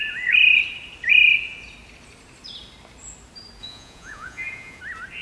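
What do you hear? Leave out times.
Songbirds singing.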